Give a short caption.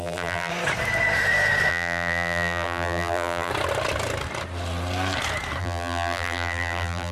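Toyota GR Yaris rally car's turbocharged three-cylinder engine revving hard under acceleration. The pitch climbs and drops back with each gear change, in three loud runs separated by brief lulls.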